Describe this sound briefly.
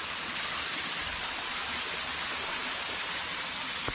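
A small waterfall splashing steadily, a constant rush of falling water.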